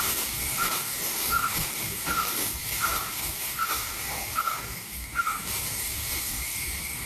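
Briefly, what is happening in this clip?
Hands scraping, rustling and scooping dry straw, soil and wet mud.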